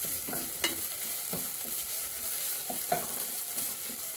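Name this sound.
frying pan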